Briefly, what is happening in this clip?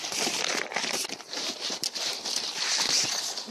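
Irregular rustling, crinkling and scraping of nylon camping gear and dry leaves being handled: a folded pop-up tent being unpacked and laid out on the forest floor.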